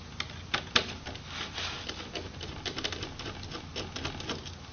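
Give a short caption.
Small, irregular clicks and ticks of a Phillips screwdriver working the hinge screws out of a laptop's plastic palm-rest frame, with light clatter of the parts being handled.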